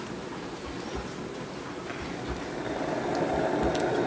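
Philips electric kettle switched on with a click, then its water starting to heat: a low rushing noise that grows steadily louder.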